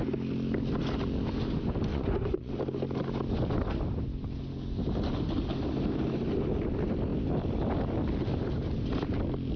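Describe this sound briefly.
Polaris Hammerhead GTS 150 go-kart's 150cc engine running steadily at speed while towing a snow kneeboard, with a loud rushing of wind on the microphone over it.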